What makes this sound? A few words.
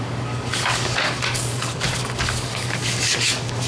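paper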